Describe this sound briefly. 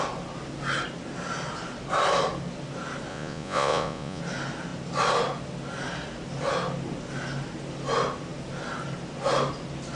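A man breathing hard in a steady rhythm while doing crunches.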